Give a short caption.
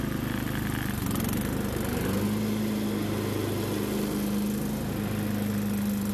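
Murray riding mower's 12 hp Tecumseh single-cylinder four-stroke engine running steadily while the mower drives across grass.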